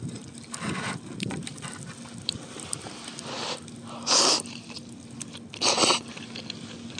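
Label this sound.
frying pan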